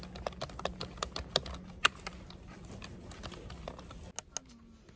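Typing on a low-profile computer keyboard: a quick, irregular run of key clicks that thins to a last couple of taps about four and a half seconds in. A low steady hum lies under the typing and cuts out about four seconds in.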